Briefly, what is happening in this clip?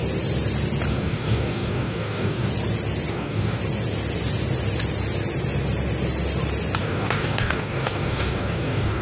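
A steady high-pitched drone of insects in swamp forest runs on without a break.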